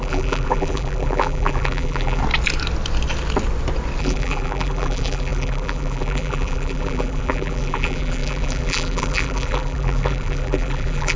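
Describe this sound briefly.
A person chewing and biting food close to the microphone, with many small wet mouth clicks and light crunches, as she eats rice with crunchy dried fish (tuyo). A steady low hum runs underneath.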